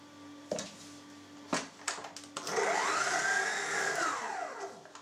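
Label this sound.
stand mixer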